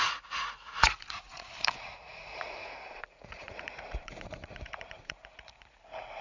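A GoPro in its waterproof housing being dunked through a hole in the ice: rough handling scrapes and a sharp knock about a second in. Once it is under water, a run of small muffled clicks and crackles follows.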